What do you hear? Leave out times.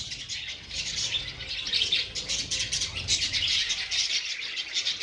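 A colony of lovebirds chirping continuously: dense, overlapping, high-pitched chatter that thins briefly a couple of times.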